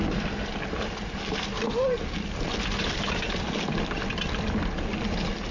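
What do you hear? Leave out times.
Mountain bike riding down a dirt forest trail: tyres rolling over packed dirt and leaf litter, with frequent short knocks and rattles from the bike over bumps and wind rumbling on the camera microphone.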